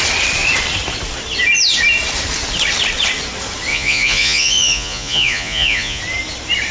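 Birds chirping and whistling against a steady rainforest background hiss, with several quick whistles that sweep down in pitch.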